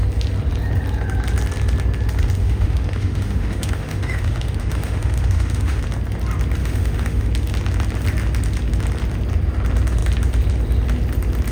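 A crowded heap of field rats scrambling over each other on a tiled floor: a steady crackly patter of claws scratching and scrabbling, with a few short, high squeaks, over a low steady hum.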